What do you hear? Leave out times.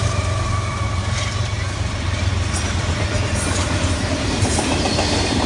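Double-stack intermodal container freight train rolling past at close range.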